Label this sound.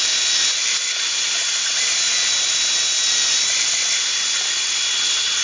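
cordless drill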